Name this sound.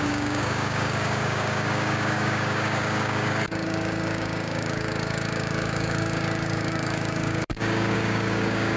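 lawnmower engine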